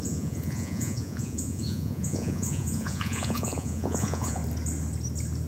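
Kayak paddle strokes splashing and dripping water, clustered in the middle, over a steady low hum. A faint high chirp repeats about twice a second throughout.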